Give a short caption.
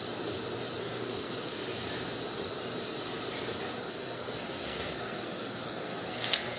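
Asahi 1/3 hp clutch motor for an industrial sewing machine running at speed, a steady hum and whir.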